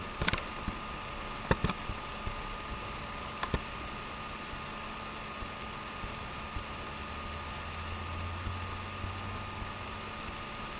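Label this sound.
room tone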